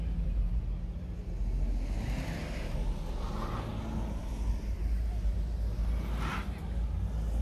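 A car engine idling with a steady low rumble. A short sharp burst of noise comes about six seconds in.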